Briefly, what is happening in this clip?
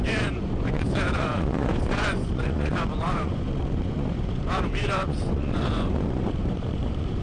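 Heavy, steady wind buffeting on the microphone of a Yamaha WR450F dirt bike ridden at road speed, very loud and close to clipping, with the bike's single-cylinder engine running underneath.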